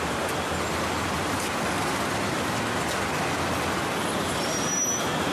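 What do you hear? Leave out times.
Steady city ambience of distant road traffic.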